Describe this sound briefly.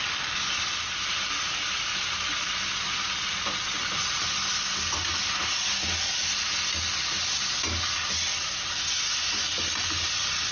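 Yogurt-marinated chicken sizzling as it fries in a stainless-steel pan of onions and tomatoes, while a steel spatula stirs it, scraping and clacking against the pan.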